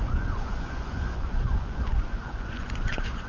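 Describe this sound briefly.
Whine of the Mini Rock Climber RC crawler's small electric drive motor and gears, rising and falling in pitch with the throttle as it drives, over a low rumble of tyres and wind on tarmac.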